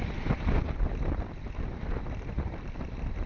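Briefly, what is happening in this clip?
Wind buffeting the microphone of a camera on a road bicycle moving at speed: a steady low rushing rumble.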